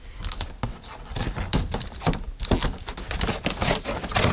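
Scissors cutting along the taped seam of a cardboard box: a rapid, irregular series of clicks and snips. Near the end comes a louder snap as the cardboard flap is pulled open.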